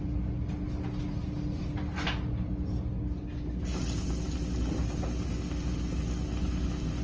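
Battered catfish frying in hot oil in a cast iron skillet: a steady sizzling hiss that starts suddenly about halfway through as a piece goes into the oil. A steady low hum sits underneath throughout.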